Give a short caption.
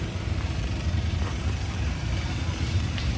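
Steady low rumble of motorcycle engines running, with a few faint clicks.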